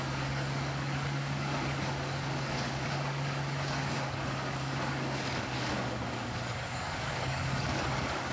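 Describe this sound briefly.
Rotochopper B-66 tracked horizontal wood grinder running under load, its engine and rotor keeping up a steady hum while logs and stumps tipped in from a loader bucket are ground up, with frequent irregular cracks and knocks of wood breaking.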